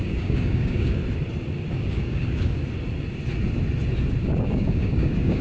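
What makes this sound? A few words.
freight train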